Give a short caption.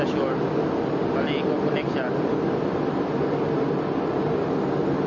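Steady machinery hum of a ship, heard from the deck of an LPG carrier, with several low tones that hold without change; a man's voice talks over it in short stretches.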